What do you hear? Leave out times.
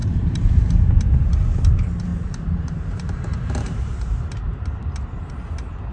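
Car cabin noise from a car driving slowly.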